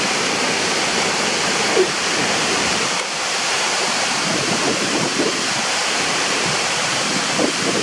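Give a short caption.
Steady rush of a waterfall pouring into a rock pool, unchanging throughout, with a few brief, slightly louder moments over it.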